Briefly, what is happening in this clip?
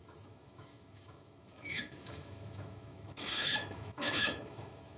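M12 hand tap being turned with a tap wrench into a brass workpiece, giving irregular short squeaks and scrapes as it cuts the thread.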